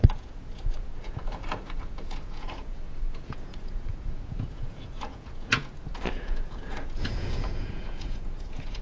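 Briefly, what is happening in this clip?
Scattered small clicks, taps and rattles of hands working inside a desktop computer case, pushing past power cables to seat a DDR3 memory module in its slot.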